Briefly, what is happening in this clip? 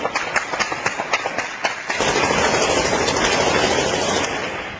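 Automatic gunfire in a night-time armed clash.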